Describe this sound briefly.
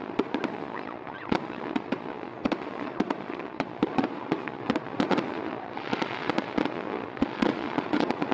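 Fireworks display: aerial shells bursting in a dense, unbroken run of bangs and crackles.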